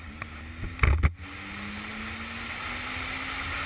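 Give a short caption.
Motorcycle engine revving up in several rising sweeps.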